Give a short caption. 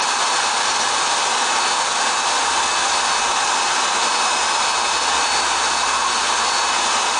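Cordless drill with a hole saw boring into a firebrick.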